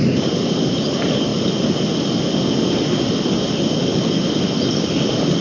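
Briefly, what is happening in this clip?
A steady, high insect trill over a low, even rushing noise.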